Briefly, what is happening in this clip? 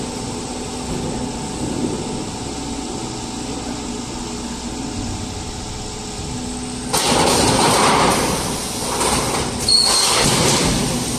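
Steel roofing-sheet roll forming line running with a steady hum.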